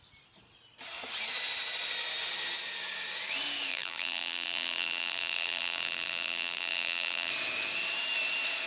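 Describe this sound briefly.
Cordless drill with a countersink bit running at steady full speed, countersinking angled screw holes.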